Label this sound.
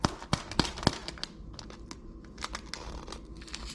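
whisk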